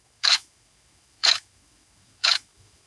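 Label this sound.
wall clock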